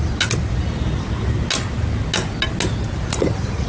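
Sharp, irregular crackling snaps of an electric arc striking as a welding rod is touched against a small steel piece. The rod is powered from mains through a homemade salt-water welding rig, and the sparking shows the rig is working. There are about eight snaps, some in quick pairs.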